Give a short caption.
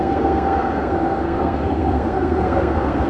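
A Jubilee line 1996 Tube Stock train running through a tunnel, heard from inside the carriage.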